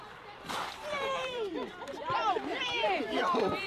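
Group of young football players shouting and whooping excitedly, several high voices overlapping and getting louder, with laughter near the end.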